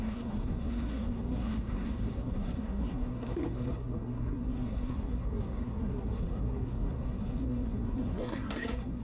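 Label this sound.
kitchen equipment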